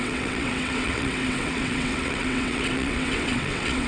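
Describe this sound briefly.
Jet ski engine running steadily under way, over rushing water and wind noise.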